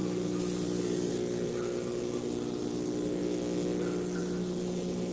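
Steady electrical hum with a background hiss, unchanging throughout: the system noise of a nest-box camera's microphone, with no sound from the owl.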